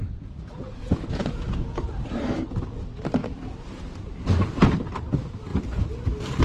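A large cardboard box is slit open with a knife and unpacked: cardboard scrapes and rustles as the box is tipped and its flap opened, then plastic wrapping crinkles as the packed item is pulled out. The loudest crackles come about four and a half seconds in and again near the end.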